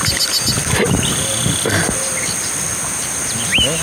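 Small birds chirping: a rapid run of chirps that stops about half a second in, then a few short hooked chirps repeating near the end. Two short knocks come about one and two seconds in.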